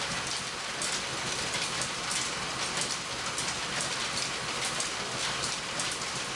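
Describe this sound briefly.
Antique flat-belt-driven lathe running, a large disc spinning in its four-jaw chuck.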